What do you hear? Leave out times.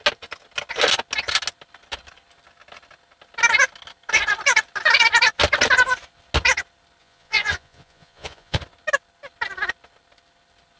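Handling noise from fitting a camera mount onto the scope of a Ruger 10/22 rifle: clicks, rattles and rustles in three spells.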